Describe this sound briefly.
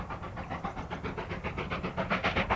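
A steam locomotive hauling a passenger train under heavy steam.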